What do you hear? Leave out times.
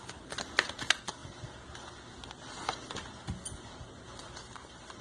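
A deck of tarot cards being shuffled by hand: soft, irregular rustling and slapping of cards against each other, with a few sharper clicks.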